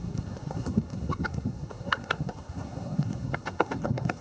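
Irregular hollow knocks and scrapes of work on an old wood-sheathed, shingled garage roof, the sound of rotten shingles and sheeting being torn off.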